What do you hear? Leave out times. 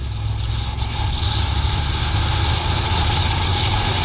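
Motorcycle engine running with wind rumbling on the microphone.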